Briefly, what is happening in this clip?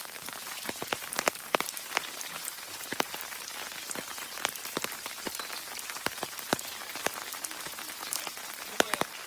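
Steady rain falling.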